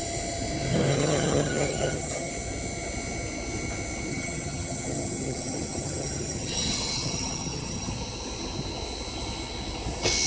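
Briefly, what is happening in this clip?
Steady loud rumble and rattle of a vehicle on the move.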